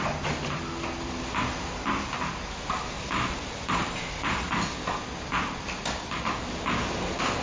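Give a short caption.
A tennis ball knocked back and forth with a racket, bouncing off a wall and a hard tiled floor.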